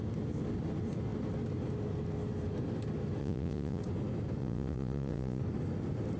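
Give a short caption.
Steady, loud cabin noise of an Airbus A319 in flight: turbofan engine and rushing airflow heard from inside the cabin beside the engine.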